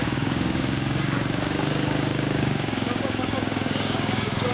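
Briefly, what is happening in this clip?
Crowd voices over the steady running of a motorized parade float's engine.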